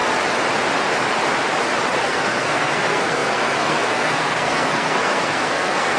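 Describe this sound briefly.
Heavy rain falling steadily on broad leaves and foliage, an even, unbroken hiss.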